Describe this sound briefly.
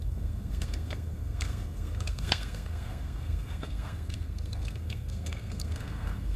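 Small clicks and soft rustles of wire-rimmed eyeglasses being taken off and handled, over a steady low room rumble.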